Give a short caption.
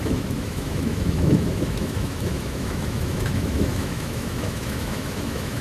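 Steady rain falling.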